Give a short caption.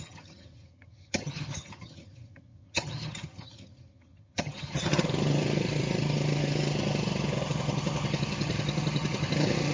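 Honda Excell 2600 pressure washer's small single-cylinder four-stroke engine being recoil pull-started on choke. Three pulls fail, it catches on the fourth and runs steadily.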